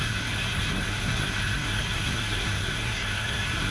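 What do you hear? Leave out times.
Helicopter in flight, heard from inside the cabin: a steady low rotor and engine drone with a thin, steady high whine over it.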